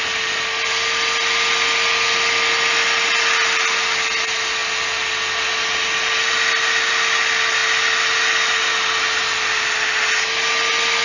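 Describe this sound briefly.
A small high-speed power tool running steadily with a high whine.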